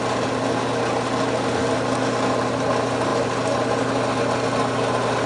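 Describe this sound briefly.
Dayton horizontal bandsaw running, its blade cutting through a clamped metal bar under flowing coolant: a steady, even machine sound with a constant low hum.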